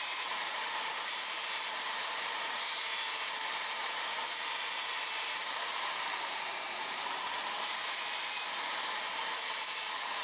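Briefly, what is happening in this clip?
Corded electric drill spinning a disc in its chuck: it is triggered in a few short bursts.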